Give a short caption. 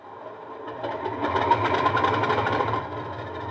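Sound-decoder recording of a Class 50's English Electric 16CSVT diesel engine played through a small model-railway speaker.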